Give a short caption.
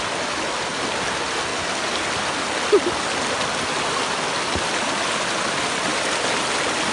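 Shallow mountain stream running over rocks and boulders: a steady, even rush of water.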